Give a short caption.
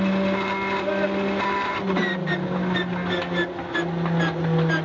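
Stinson L-1's Lycoming R-680 nine-cylinder radial engine running unevenly.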